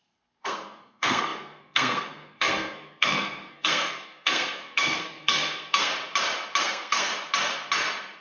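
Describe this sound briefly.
Hammer blows on the stuck steering shaft of a 1943 John Deere Model B, driving it out of the front pedestal.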